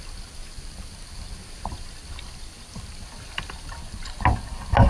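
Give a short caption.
Kayak paddle strokes: splashing and knocking.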